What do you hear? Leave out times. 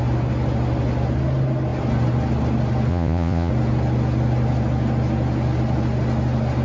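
M816 military wrecker's diesel engine running steadily, powering the hydraulic boom during a heavy engine lift.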